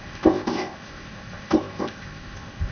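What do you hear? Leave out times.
Hot oil sizzling and bubbling steadily as wheat-flour biscuits deep-fry on low heat.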